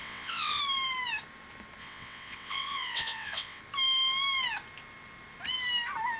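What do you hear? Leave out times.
A kitten meowing over and over.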